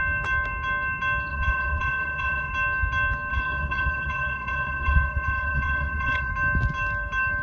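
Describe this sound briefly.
Railroad grade-crossing bell ringing steadily as an unbroken set of tones, over an uneven low rumble.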